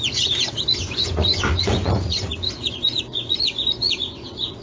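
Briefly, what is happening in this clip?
Newly hatched chicks in a brooder peeping continuously, many high chirps overlapping.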